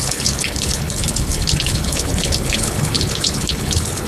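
Dirty water running out of a flexibag, spattering and dripping with many quick splashes.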